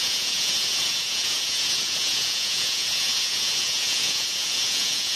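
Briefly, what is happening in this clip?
Pressure cooker whistling.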